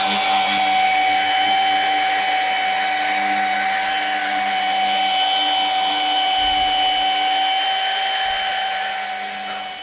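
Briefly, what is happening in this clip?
Rotary car polisher with a foam pad polishing car paint.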